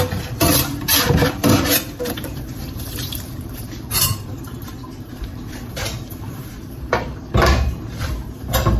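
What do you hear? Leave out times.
Metal cookware and utensils clinking and clattering on a gas stove.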